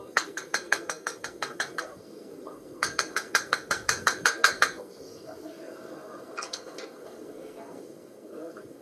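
Plastic pill crusher tapped rapidly against a small plastic medicine cup to knock the crushed tablet powder out: two runs of about six taps a second, each about two seconds long, then a couple of single taps.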